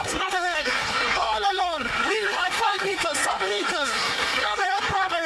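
Loud, excited voices shouting without a break, the pitch high and rising and falling quickly.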